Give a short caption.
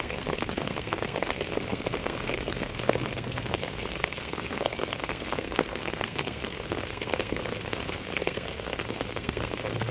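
Steady rain falling, a dense even hiss of countless small drop hits that does not let up.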